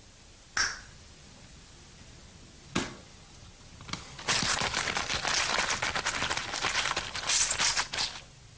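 Two single sharp clicks, then about four seconds of dense crackling as adhesive tape is pulled off a roll and wound around a shaft.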